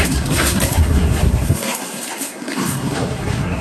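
A Rottweiler at play, heard as a run of short, noisy breaths and scuffles without barking, over a low rumble on the microphone. The rumble drops away for about a second in the middle.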